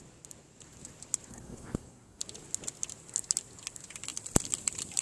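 Mustard seeds crackling and popping in hot oil in a kadai, the tempering stage when the oil is hot enough. Scattered sharp pops at first, then from about halfway they come quicker and thicker as the seeds start to splutter.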